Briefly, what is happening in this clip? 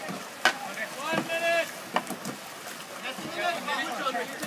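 Voices of players and onlookers calling out across open water.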